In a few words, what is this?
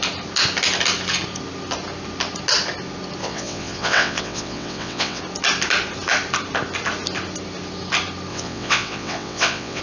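screwdriver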